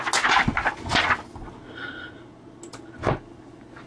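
Sharp clicks and taps of a computer mouse and keyboard: a quick cluster in the first second or so, then a single click a little past three seconds in.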